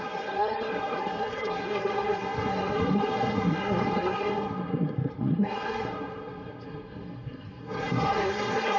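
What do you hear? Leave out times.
Freight locomotive's multi-chime air horn blowing three long blasts as the train approaches.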